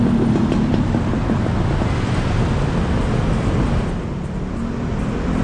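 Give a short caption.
A car driving in city traffic: a steady rush of engine and road noise.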